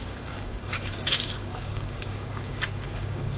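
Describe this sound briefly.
Half a lemon squeezed by a gloved hand over a steel bowl of water: a few short, scattered squishes and drips.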